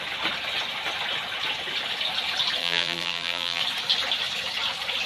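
Steady hiss of light rain, with the patter of scattered drops.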